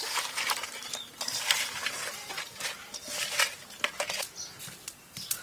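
Hands mixing whole climbing perch with turmeric and salt in a steel bowl: quick wet squelches and clicks of fish against the metal for the first few seconds. Near the end a cow moos once, the call rising and then falling.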